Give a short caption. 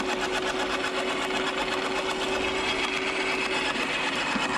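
Electric garden shredder running with a steady motor whine while branches are fed in and chopped, a continuous crackle and rasp of wood over the motor note.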